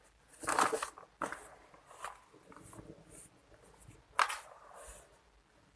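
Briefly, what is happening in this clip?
Hands rubbing and crumbling dry, gritty sand-and-cement mix in a plastic tub: irregular bursts of crunching and rustling grit.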